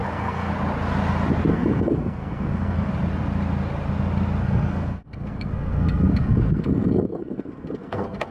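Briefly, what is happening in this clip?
2005 Ford Fiesta ST's 2-litre four-cylinder engine running steadily, with wind noise on the microphone.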